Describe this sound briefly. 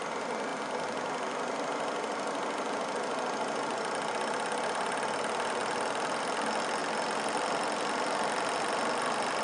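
Small beta-type Stirling engine running steadily under heat, its pistons and flywheel making a constant mechanical whir and clatter.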